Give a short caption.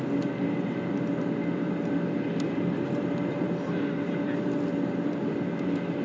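Airbus A320 cabin noise during descent: the steady drone of the engines and the air rushing past the fuselage, with a few steady humming tones held over it.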